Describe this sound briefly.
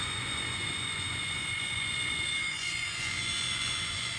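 Zip line trolley pulleys running along the steel cable, a whine of several high tones slowly falling in pitch and getting quieter, over wind rumble on the microphone.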